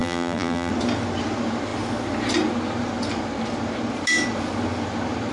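Wooden spatula stirring a thick poppy-seed and mustard paste in a kadai, with faint scraping and light taps, and one sharp metallic clink about three and a half seconds in.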